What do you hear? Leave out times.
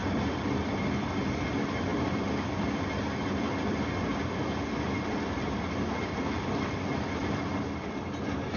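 Manual metal lathe running and turning a large metal gear blank, a steady mechanical clatter of the machine and cut.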